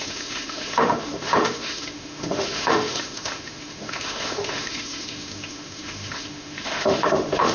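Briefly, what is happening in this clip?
Fettuccine being tossed through a thick cream sauce in a nonstick pan with spatulas.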